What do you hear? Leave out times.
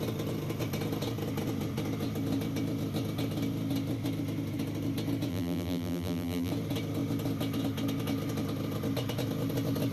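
Yamaha Banshee's twin-cylinder two-stroke engine idling steadily, with a light clatter over the note.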